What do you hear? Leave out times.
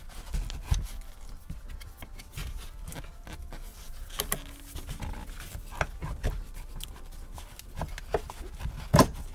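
Ratchet wrench turning a nut on a Subaru manual shifter's rear bracket, with scattered clicks, light metal knocks and scraping as the parts are handled.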